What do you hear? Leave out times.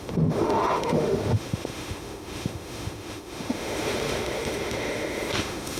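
Handling noises as a plastic oxalic-acid vaporiser is slid out of a wooden hive entrance: a few light knocks and clicks, with cloth rustling and scraping as the entrance cloth is tucked back in.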